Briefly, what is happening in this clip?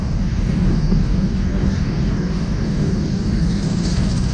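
Motorcycle engine running steadily amid street traffic.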